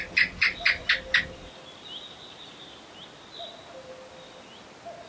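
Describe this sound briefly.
House gecko calling.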